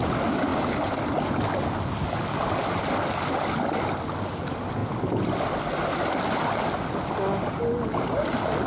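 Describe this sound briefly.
Turboprop drone of an ATR 72-600's twin Pratt & Whitney PW127M engines as the airliner climbs away after passing overhead, its low rumble fading steadily. Wind buffets the microphone in repeated gusts throughout.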